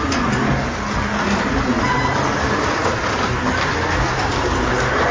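A 1/24 scale BMW slot car lapping a plastic slot car track, its small electric motor and wheels running steadily along the track.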